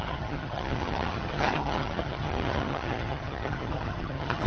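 Wind buffeting the microphone and waves washing against a small fishing boat on a rough sea, with a couple of brief splashes.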